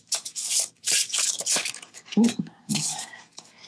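A tarot deck being shuffled by hand: a quick run of crisp card slaps, about five a second, for roughly two seconds, then a short "ooh" from a woman.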